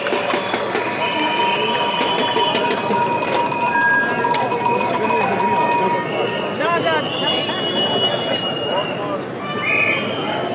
Zagreb, demonstrations against devastation of Varsavska - demanding resignation of mayor
one of the demonstration leaders demanding resignation of the mayor, reactions of citizens
City of Zagreb, Croatia